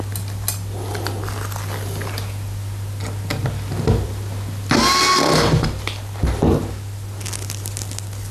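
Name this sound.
electric screwdriver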